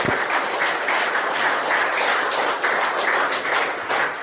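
Audience applauding, with a single low thump just after it starts; the clapping fades away near the end.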